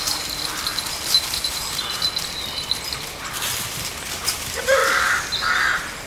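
Dogs' paws running over dry leaf litter, a faint scattered rustling and patter, with two short harsh calls about four and a half and five and a half seconds in.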